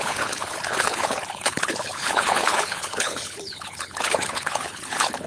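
Muddy water sloshing and splashing in a plastic basin as hands scrub a plastic toy scooter under the surface, with many small irregular splashes and drips.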